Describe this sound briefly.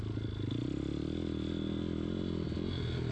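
Welsh Pit Bike 160's single-cylinder four-stroke engine, breathing through a bigger 28 mm carburettor, running under load while ridden on a dirt trail.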